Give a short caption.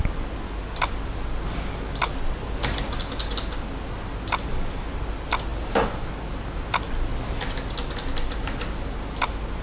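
Computer keyboard keys and mouse buttons clicking in irregular single taps and short clusters, as numbers are typed into a software field and edges are selected.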